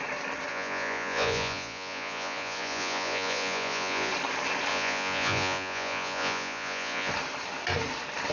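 Ginger-garlic soy sauce sizzling and bubbling in a nonstick wok, with a loud clatter about a second in as fried fish pieces go in, then a few knocks of a spatula turning them in the sauce later on.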